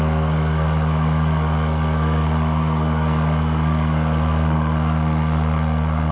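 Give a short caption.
Light aircraft's engine and propeller running loud and steady at power, as held through a power-on stall.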